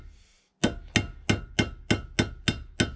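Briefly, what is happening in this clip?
Small hammer striking a nail held against the edge of a rusted-in, failed bearing to drive it out of a Woodland Mills HM130 sawmill bandwheel hub. First come a few separate blows.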